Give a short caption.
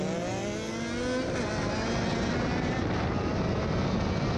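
Two side-by-side UTV engines, a Yamaha YXZ with an aftermarket Alba exhaust and a Can-Am Maverick X3, revving and accelerating hard off the line in a drag race, the pitch climbing.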